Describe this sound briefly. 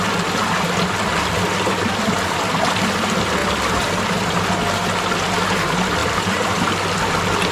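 Shallow stream running over rocks and pebbles, a steady rush of water.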